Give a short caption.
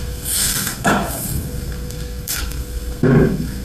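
Plastic breast pump parts being handled, twisted apart and set down on a tabletop.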